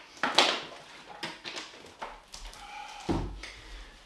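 A man drinking from a plastic water bottle: short clicks and crackles of the bottle and breaths. About three seconds in comes a low thump as the bottle is set down on the wooden floor.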